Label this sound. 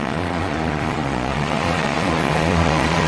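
motor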